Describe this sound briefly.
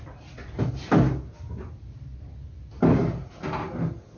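Plastic housing and cover of a portable embroidery machine being handled on a wooden table: a few knocks and clatters.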